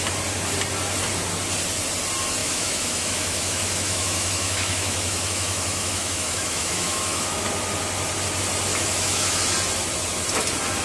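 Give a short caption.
Liton MHZ1560AX600II automatic finger-joint machine line running: a constant low hum under a loud, even hiss of machinery.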